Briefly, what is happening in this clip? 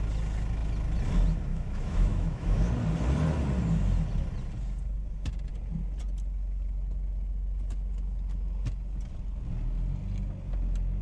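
Inside the cab of a 1995 Toyota Land Cruiser KZJ78 as it drives a rough dirt track.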